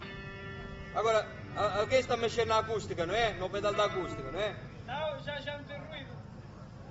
soundcheck in Trás-os-Montes
Portugal, 27 August 2010